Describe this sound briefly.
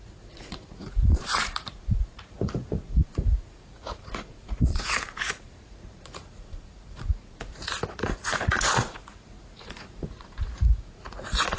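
Foam clay being peeled and torn out of a plastic tray and set onto slime: irregular bursts of tearing and rustling, with a few sharp knocks of the plastic tray.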